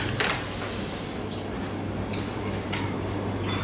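Restaurant kitchen background: a steady low hum, with a few sharp clinks of plates and utensils just after the start and near the end.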